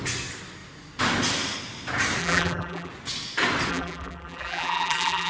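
Automatic tricot cutting and welding machine at work: several sudden hissing bursts, with a steady high whine coming in near the end.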